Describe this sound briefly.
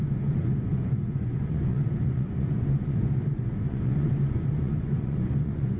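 Steady low cabin rumble of a Boeing 787-8's Rolls-Royce Trent 1000 engines and rushing airflow, heard from a window seat beside the wing as the airliner climbs out after takeoff.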